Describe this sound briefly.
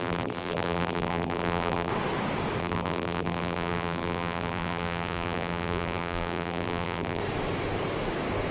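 Steady outdoor background noise with no distinct source.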